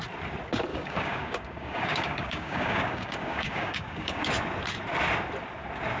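A dozen or so sharp clicks and knocks at irregular intervals, the loudest about half a second in and just before three and a half seconds in, over a hissing wash that swells and fades.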